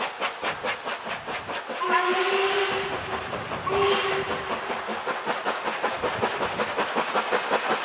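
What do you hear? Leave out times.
LMS Black Five 4-6-0 steam locomotive 45305 running past with a train of coaches, its exhaust beating out a steady, rapid chuff.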